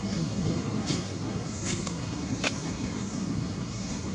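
Steady low outdoor background rumble, with three short sharp clicks about one, two and nearly three seconds in.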